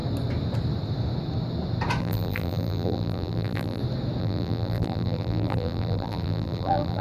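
Steady low background hum with a few faint clicks about two to two and a half seconds in; a voice comes in near the end.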